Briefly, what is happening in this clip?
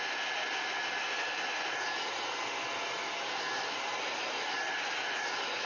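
Handheld craft heat gun blowing steadily to dry a fresh coat of spray Mod Podge on a canvas.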